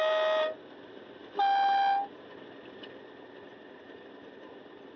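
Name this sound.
model locomotive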